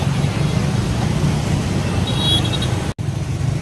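Dense motorbike and scooter traffic: a steady low rumble of many small engines passing close by, with a short high beep about two and a half seconds in. The sound breaks off for an instant just after three seconds.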